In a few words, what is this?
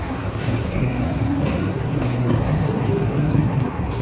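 rooster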